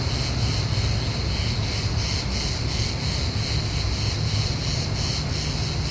Mnt Gilloux, Marseille, France - Marseille - Petit matin au Roucas-Blanc
Marseille
Petit matin au Roucas blanc - ambiance estivale